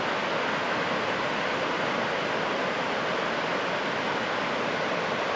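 Pacific Ocean surf breaking in several rows of waves offshore, heard as a steady, even rush of water with no single wave standing out.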